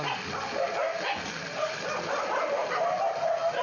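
Electric water pump motor running steadily, started automatically by its newly fitted pressure controller because a tap is open. A dog's calls sound over it.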